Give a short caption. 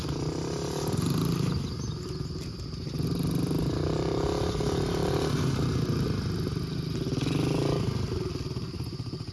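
Two small youth dirt bikes' engines running, their pitch rising and falling as the riders throttle up and ease off.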